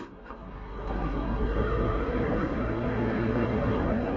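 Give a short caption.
A heavy diesel engine running, with knocks and clanks and a brief rev.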